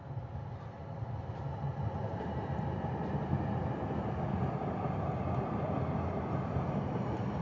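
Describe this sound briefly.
Siemens S70 light rail train approaching and passing close by.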